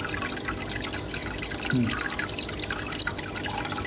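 Aquarium water steadily dripping and trickling, with many small irregular splashes.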